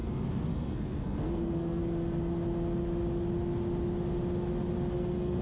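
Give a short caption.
Cabin sound of a 9ff-tuned Porsche 911 (991.2) Turbo S at high speed: the twin-turbo flat-six drones under heavy road and wind noise.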